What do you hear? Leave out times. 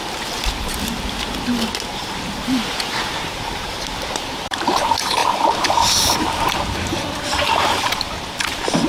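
Stream water running steadily, with scattered clicks and knocks from snail shells and sticks being handled.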